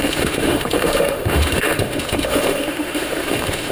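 Mountain bike riding over a rocky trail: tyres rolling on stones and a light mechanical rattle from the bike, with a sharp knock a little under two seconds in.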